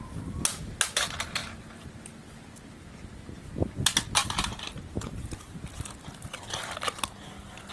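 Large dog, a Presa Canario–Great Dane cross, crunching a raw turkey neck: bone cracking and chewing in three short bouts of sharp crunches.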